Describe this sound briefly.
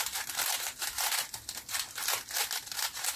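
A 3x3 speed cube turned rapidly by hand in a timed solve: a fast, continuous clatter of plastic layers clicking and snapping.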